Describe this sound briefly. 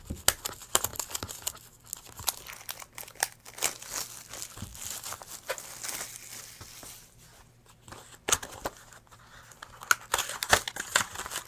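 A cardboard box of trading cards being handled and its stack of foil card packs pulled out.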